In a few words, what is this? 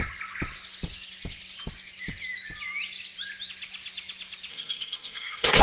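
forest ambience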